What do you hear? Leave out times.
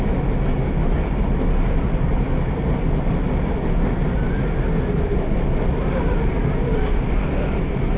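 Passenger carriage running along the rails, heard from inside the carriage: a steady rumble of wheels on track.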